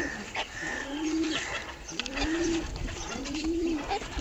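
Domestic pigeons cooing: a low, arched coo repeated about every second and a bit, four times. Light sharp taps run under it, the bantam chickens pecking at the loft floor.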